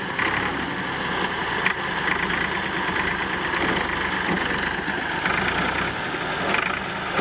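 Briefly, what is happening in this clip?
Farm tractor's diesel engine running under load as the tractor tries to pull itself and its cultivator out of mud.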